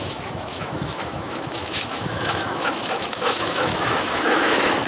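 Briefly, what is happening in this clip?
Gundog panting close by, with dry rough grass swishing and crunching under footsteps.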